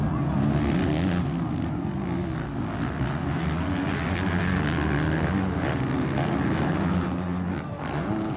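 Several motocross bikes racing together, their engines revving and changing pitch, rising and falling as the riders work through the gears.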